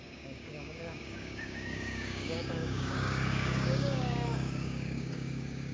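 A motor vehicle going by, its engine growing louder to a peak about three and a half seconds in and then fading.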